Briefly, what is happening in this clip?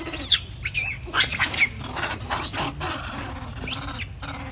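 Young long-tailed macaque screaming in distress.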